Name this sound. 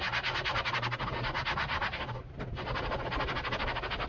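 rag wiping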